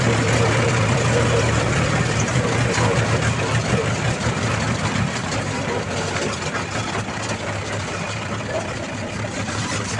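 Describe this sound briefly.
Diesel tractor engine running with a steady low drone as the tractor hauls a load of soil along a dirt lane.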